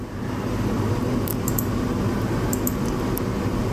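Steady low background noise with several faint, short clicks of a computer mouse.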